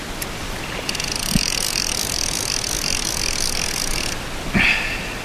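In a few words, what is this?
fishing reel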